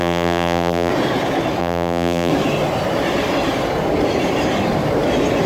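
Union Pacific passenger cars rolling past close to the track: a loud, steady rolling noise of steel wheels on the rails.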